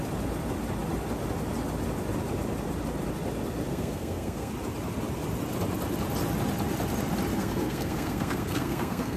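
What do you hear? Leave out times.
Somboon Phatthana combine harvester's diesel engine running steadily.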